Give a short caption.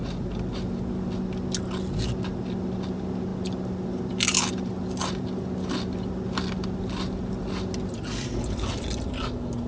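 Close-miked chewing of a sub sandwich and Sunchips multigrain chips.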